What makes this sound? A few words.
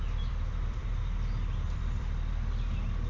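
truck engine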